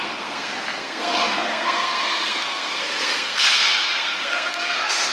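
Ice hockey game on an indoor rink: skates cutting and scraping on the ice and sticks working the puck, with a sudden loud scrape about three and a half seconds in, over indistinct voices echoing in the rink.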